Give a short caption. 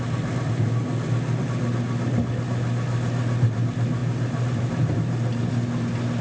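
Motor of an oil-water separator machine running with a steady low hum.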